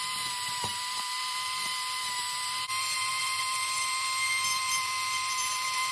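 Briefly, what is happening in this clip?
Handheld electric rotary tool running at a steady high speed, a constant high whine, while its spinning grinding bit widens the speaker recess in a helmet's foam liner.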